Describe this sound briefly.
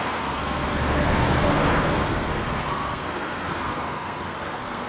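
Road traffic.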